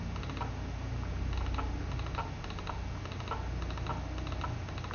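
Scattered clicks of a computer mouse, one to two a second and some in quick pairs like double-clicks, over a steady low electrical hum.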